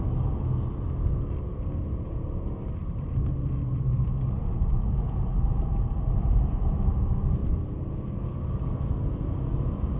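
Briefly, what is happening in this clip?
BMW 528i's 2.8-litre M52 straight-six engine running hard under load, heard from inside the cabin together with road and wind noise.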